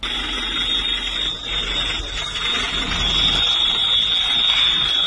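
A steady high-pitched alarm tone sounding without a break over a rough background noise, starting abruptly a moment in.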